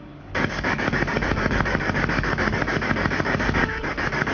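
Spirit box sweeping through radio frequencies: rapid, evenly chopped bursts of radio static, resuming after a brief drop about half a second in.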